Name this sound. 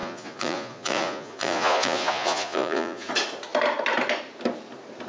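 cannon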